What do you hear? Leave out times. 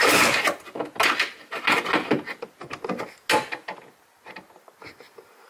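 Metal hand tools and parts clinking and knocking in irregular bursts during bolt-tightening work.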